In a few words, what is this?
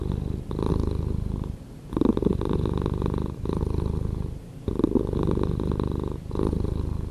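cat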